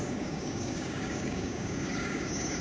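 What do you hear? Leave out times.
Outdoor ambience: a steady hiss and low rumble, with faint, short high chirps from small birds scattered through it.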